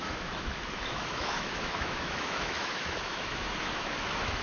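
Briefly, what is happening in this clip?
Small waves washing steadily onto a sandy beach.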